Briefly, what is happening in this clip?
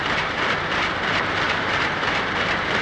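Textile-mill looms running.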